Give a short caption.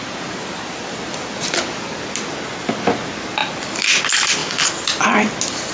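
Close-miked sharp clicks and rustles of handling.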